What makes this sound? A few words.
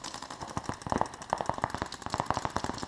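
paintball marker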